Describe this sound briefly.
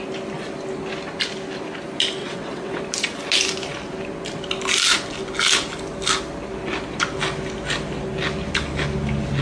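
Eating sounds: a person chewing and crunching mouthfuls of a spicy squid and green mango salad with lettuce, with scattered sharp clicks of a spoon on the plate.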